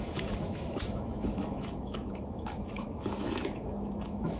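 People chewing and eating at a table, with scattered light clicks of chopsticks against stainless steel bowls; the sharpest clicks come at the start and about a second in.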